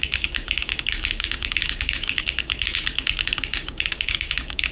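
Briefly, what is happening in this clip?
Steady, fast typing on a Wilba.tech Salvation leaf-spring-mounted mechanical keyboard with SP Star Nana linear switches, an FR4 plate and CRP keycaps, the keystrokes running together in a dense stream.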